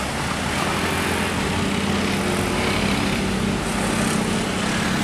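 Heavy road traffic passing: the engines of a bus and a truck run as a steady drone with a low hum, over tyre and road noise. The sound cuts off abruptly near the end.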